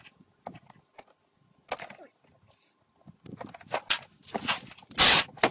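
Scattered clicks and knocks of hands working on a Predator 3500 generator's plastic covers as they are refitted, with one louder short knock about four and a half seconds in.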